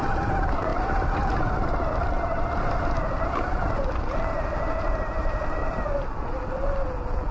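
Electric bike motor whining as it rides a dirt trail, the pitch wavering with speed over a low rumble of tyres and wind on the microphone. The whine drops lower about six seconds in as the bike slows.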